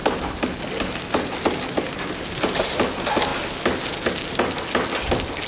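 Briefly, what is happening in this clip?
A series of sharp clicks and knocks.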